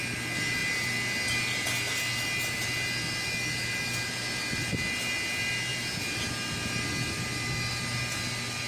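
Heavy machinery running steadily, with a constant low hum and a steady high-pitched whine above it.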